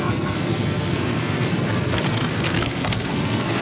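Steady, fairly loud noise with a low rumble underneath, unbroken and without distinct events.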